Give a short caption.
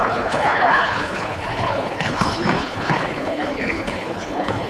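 Indoor hall football match: the ball is kicked and bounces on the hard hall floor with sharp knocks, under continual shouting and calling from players and spectators that echoes in the large hall.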